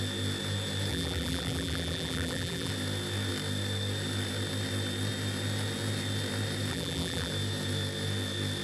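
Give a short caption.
A drone's electric motors and propellers running steadily, close to the onboard camera: an even hum with a thin, steady high whine above it.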